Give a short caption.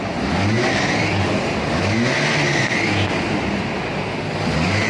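Truck engine running, revved in several short blips that rise and fall in pitch.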